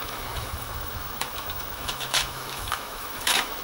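About four faint, sharp plastic clicks spread over a few seconds as a plastic DVD case is handled, over a faint low hum that stops about three seconds in.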